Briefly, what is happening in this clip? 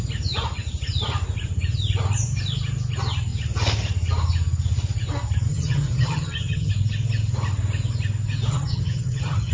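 Outdoor ambience of birds chirping with steady high insect tones, over a low steady rumble.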